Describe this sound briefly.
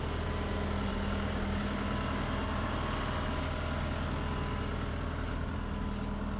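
John Deere 333E compact track loader's diesel engine running steadily at idle, a low even drone.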